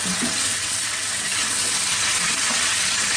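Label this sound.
frying chicken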